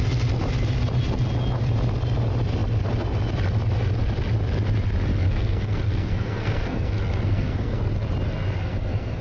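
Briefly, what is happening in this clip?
A mass formation of Spitfire and Hurricane fighters flying past, their V12 piston engines joining in one loud, steady drone. The drone's pitch sinks slowly through the pass.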